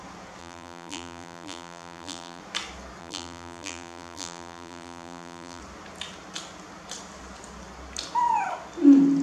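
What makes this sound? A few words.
chewing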